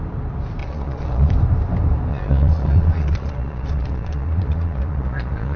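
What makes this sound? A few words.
car interior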